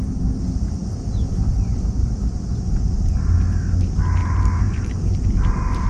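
A stray cat crunching dry kibble close to the microphone, with fine clicks from about two and a half seconds in. Three short calls sound over it in the second half, the loudest thing heard.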